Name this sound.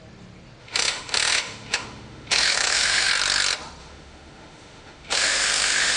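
impact wrench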